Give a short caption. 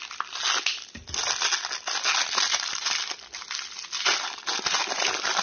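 Foil seals and a clear plastic toy wrapper from Kinder Joy eggs crinkling and tearing as they are peeled open by hand.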